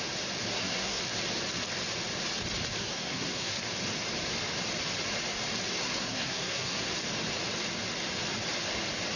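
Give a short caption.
Hurricane wind and heavy rain blowing hard, with storm-surge waves washing through.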